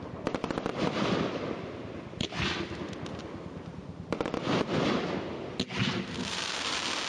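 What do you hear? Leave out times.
Evolution Fireworks Mega Willows compound cake firing.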